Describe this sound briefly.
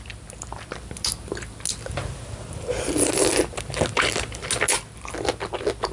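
Close-miked biting and chewing: crisp, crunchy bites and chewing of someone eating, with many small sharp clicks between them and louder bursts of crunching now and then.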